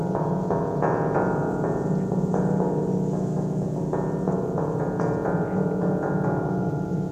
Tallinn, Baltijaam sculpture interaction - Tallinn, Baltijaam sculpture interaction (recorded w/ kessu karu)
hidden sounds, interaction with a giant spring sculpture outside Tallinns main train station.
Tallinn, Estonia, April 2011